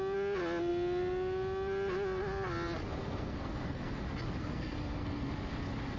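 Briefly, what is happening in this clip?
BMW S1000RR inline-four engine heard onboard at track speed over constant wind rush.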